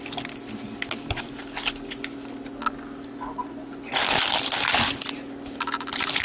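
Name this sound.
card pack wrapper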